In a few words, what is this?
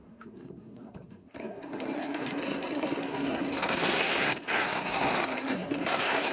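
wood lathe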